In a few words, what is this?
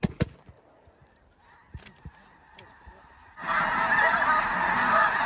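snow goose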